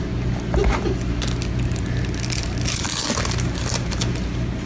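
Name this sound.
booster pack wrapper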